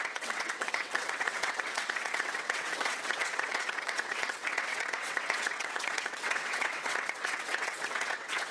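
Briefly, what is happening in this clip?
Audience of a few dozen people applauding steadily.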